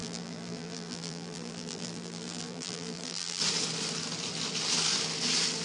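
A cat rustling crumpled thin plastic shopping bags. A few faint crinkles come first, then louder crackly rustling from a little past halfway until near the end.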